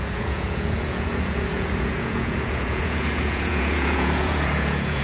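Steady low rumble of wind on the microphone and street noise heard from a moving bicycle, with a car engine running close by and growing louder in the second half.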